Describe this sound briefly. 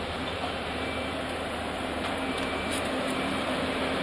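Volvo DD100 road roller's diesel engine running steadily with a constant hum as the roller drives over a row of motorcycle silencers.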